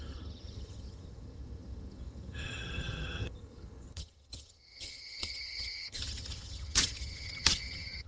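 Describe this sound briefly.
Film soundtrack effects in a 3D headphone mix.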